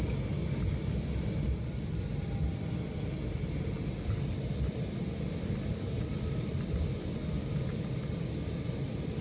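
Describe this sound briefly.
Steady low rumble of an airliner's engines and wheels heard inside the cabin as the plane rolls along the runway after landing.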